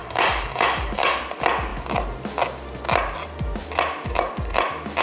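Kitchen knife chopping onion on a cutting board in steady, even strokes, about two to three a second.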